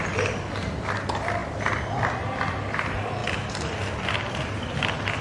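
Scattered clapping from a small tennis crowd, thinning out into a few separate claps over a low crowd murmur as the applause for the set dies away.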